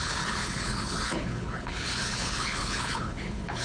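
Scratchy rubbing strokes across a hard surface, each about a second and a half long with short pauses between, and a light click about a second in.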